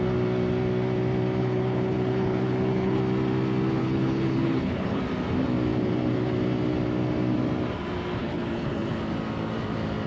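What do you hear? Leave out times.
Zontes G155's single-cylinder four-stroke engine heard from the rider's seat while riding.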